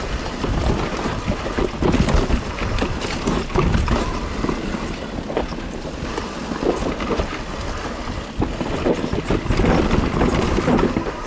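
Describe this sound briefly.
Husqvarna electric mountain bike ridden down a rough dirt singletrack: irregular clatter and knocks from the frame, chain and suspension over bumps, and tyres rolling on dirt, with wind on the microphone.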